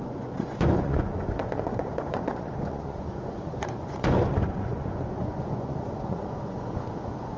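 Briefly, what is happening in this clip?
Aerial firework shells bursting.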